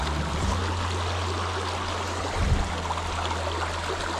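Small rocky stream running over a shallow riffle: a steady rush and babble of water, with a brief low bump a little past halfway.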